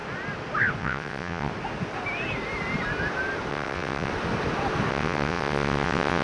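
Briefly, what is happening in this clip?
Ocean surf rushing on a beach, with wind buffeting the microphone.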